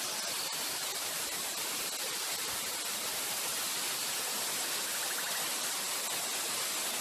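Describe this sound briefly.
Waterfall pouring into a pool: a steady, full rush of falling water.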